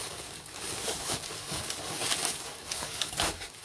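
Plastic packaging rustling and crinkling in short bursts as parts are handled in a cardboard box, with a dull knock about three and a half seconds in.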